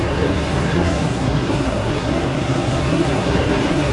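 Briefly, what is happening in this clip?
New York City subway car running at speed, heard from inside.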